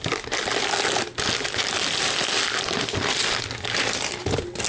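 Clear plastic packaging sleeve crinkling and rustling as it is handled and a rolled canvas slides inside it; the rustling eases off near the end.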